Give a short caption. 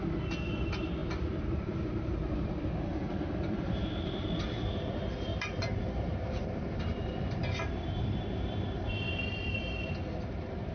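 Metal spatulas scraping and clinking on a flat iron griddle as noodles are stir-fried, with short high squeals and sharp clinks over a steady background din.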